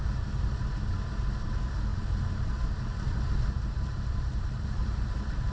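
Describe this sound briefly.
Car engines idling steadily at a standstill, picked up close through a bumper-mounted camera's microphone as a heavy low rumble, with a faint steady tone above it.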